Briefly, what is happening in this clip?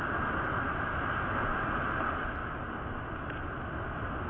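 Sea surf washing on the shore, with wind buffeting the microphone in low rumbling gusts.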